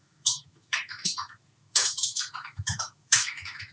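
Typing on a computer keyboard: about a dozen irregular keystrokes as a short name is entered.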